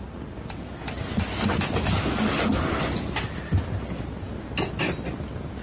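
Two cats scuffling in a cardboard box: a couple of seconds of rustling and scraping against the cardboard with small knocks, then a soft thump as one cat climbs out, followed by two sharp clicks.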